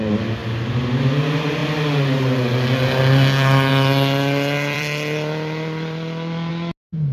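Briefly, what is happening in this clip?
Rally car engine at high revs on a hard run, its pitch climbing and dipping repeatedly through gear changes and lifts.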